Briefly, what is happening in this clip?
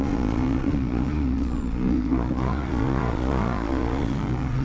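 Ducati Multistrada V4 Pikes Peak's V4 engine running at low revs in first gear, loud and close.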